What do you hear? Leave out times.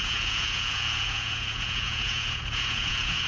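Steady engine hum under a constant rushing noise, as from a vehicle under way.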